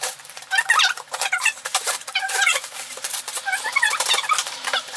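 Cardboard shipping box being handled and its packing tape pulled open, with quick crackling and tearing noises. High squeaky chirps come and go throughout.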